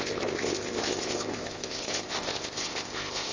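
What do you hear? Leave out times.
Plastic bag crinkling and rustling as it is handled, with irregular small crackles.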